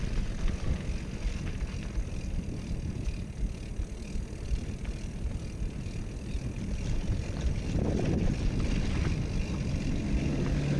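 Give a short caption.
Mountain bike riding fast down a dirt trail: knobby tyres rolling over the ground, the bike rattling over bumps and wind buffeting the microphone.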